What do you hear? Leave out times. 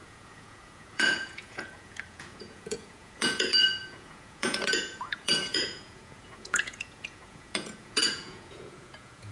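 Spoon stirring sauce in a glass bowl, clinking against the glass in a run of irregular taps, each ringing briefly.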